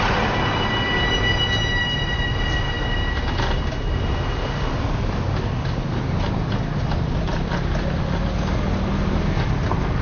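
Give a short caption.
Street sound picked up by a bicycle-mounted action camera on the move: a steady low rumble of wind and rolling tyres, with city traffic and a bus going past.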